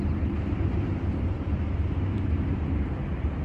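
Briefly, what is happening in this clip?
Steady low outdoor rumble, holding level throughout.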